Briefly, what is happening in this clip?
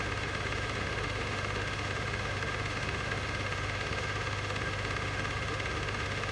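A steady, unchanging mechanical hum with several fixed tones over a background hiss.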